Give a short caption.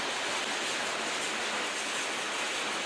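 Cars of a mixed freight train (covered hoppers, tank cars and boxcars) rolling past close by: a steady rumble and clatter of steel wheels on the rails.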